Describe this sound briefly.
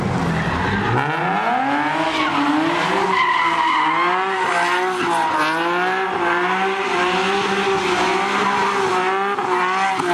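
Nissan 370Z's V6 held at high revs while the car does donuts, rear tyres screeching as they spin.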